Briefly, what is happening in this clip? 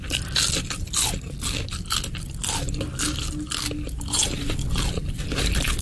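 Close-miked eating: crunchy bites and chewing.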